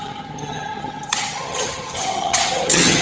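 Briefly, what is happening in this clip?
An armed drill team's rifle drill: a long, irregular run of sharp knocks and thuds from drill rifles being slapped, spun and grounded on a concrete floor, together with boot stomps, often in quick clusters.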